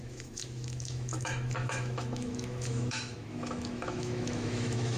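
Steel spoon pressing and scraping a sticky mixture of roasted makhana, coconut and dry fruits in sugar syrup into a ceramic dish, with scattered clicks of metal against the dish. A steady low hum runs underneath.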